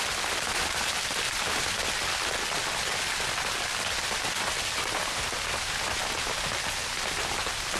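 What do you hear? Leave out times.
Steady rain falling on a tent: a dense, even hiss made of many small drop taps.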